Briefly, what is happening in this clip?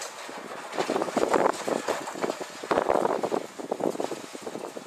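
Indistinct voices talking in irregular bursts.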